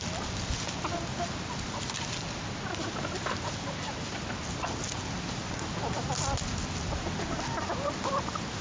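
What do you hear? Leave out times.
Hens clucking softly now and then as they forage, with scattered short clicks and rustles throughout.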